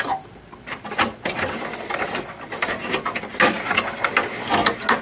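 Hands working a ballast circuit board onto its connector pins and plastic standoffs inside a projector's metal chassis: irregular scraping and rustling of board and wires, with a few sharp clicks, one about two-thirds of the way in and a couple more near the end.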